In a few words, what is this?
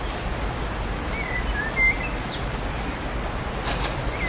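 bird ambience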